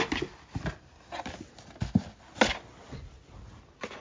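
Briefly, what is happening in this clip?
Cardboard tissue box rustling and scraping as a kitten works its way into it and shuffles around on carpet: a string of short, irregular scratches and taps.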